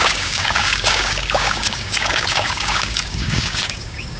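Hands and bare feet sloshing and squelching through shallow muddy water, with irregular splashes as the mud is groped through by hand for fish. The splashing eases about three and a half seconds in.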